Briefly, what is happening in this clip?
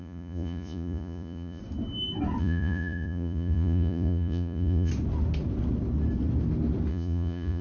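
A tram running, heard from inside the passenger saloon.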